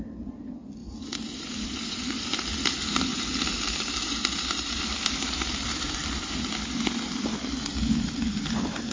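Whole red snapper sizzling and crackling in a wire grilling basket over a charcoal grill, starting about half a second in and holding steady.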